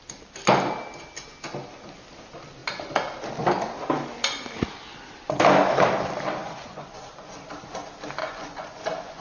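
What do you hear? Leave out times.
Intermittent light clicks and scrapes of small metal hardware: stainless screws and square nuts being fitted and turned with a screwdriver into a thin aluminium plate.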